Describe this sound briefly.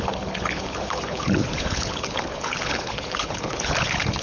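Choppy water slapping and splashing against a kayak's hull in irregular small hits.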